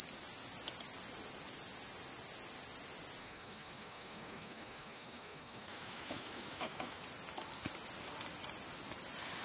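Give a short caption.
Insect chorus.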